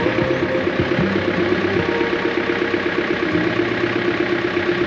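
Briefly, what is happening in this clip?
Diesel engine of a compact cab tractor with a front loader idling steadily.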